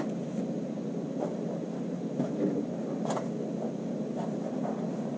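Hands smoothing a cotton knit top flat on paper, faint fabric-and-paper handling with a few light clicks, over a steady low room hum.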